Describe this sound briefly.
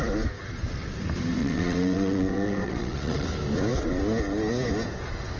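Yamaha YZ250 two-stroke motocross bike ridden hard, its engine note climbing as the throttle is opened and falling off when it is shut, again and again.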